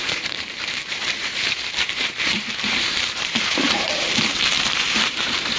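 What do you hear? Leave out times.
Plastic bubble wrap crinkling and rustling as it is pulled open by hand, a continuous crackly rustle with many small clicks.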